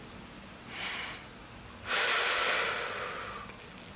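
A woman's sharp breaths of pain while piercing her own nose with a safety pin: a faint short breath about a second in, then a louder, longer one about two seconds in that fades away.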